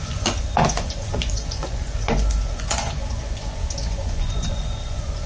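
Pakoras deep-frying in hot oil: a steady sizzle dotted with small crackles, over a low steady hum. A few sharp knocks of kitchen utensils stand out, the loudest about half a second in.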